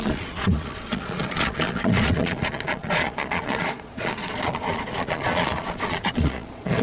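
Cardboard rubbing and scraping against the inside of a plastic garbage can as a cardboard brace is pushed into place, with a few sharp knocks.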